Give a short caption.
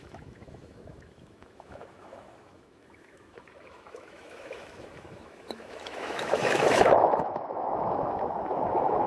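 Sea water washing over shoreline rocks.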